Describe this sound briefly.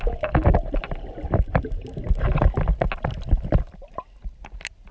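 Muffled underwater sound picked up by a camera below the surface: irregular sloshing, gurgling and knocking of water against the camera.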